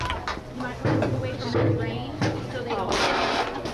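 Voices calling out during a soccer game, with three sharp knocks in the middle and a short rush of noise just past three seconds in.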